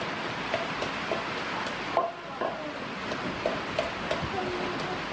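Wooden pestle pounding in a wooden mortar: irregular knocks, each with a short hollow ring. The loudest come about two seconds in and again near the end, over a steady hiss.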